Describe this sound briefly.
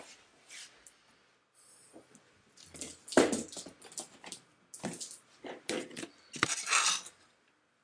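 Tools and cases being picked up, set down and rummaged through on a workbench: irregular clatters, clicks and knocks with short gaps between them.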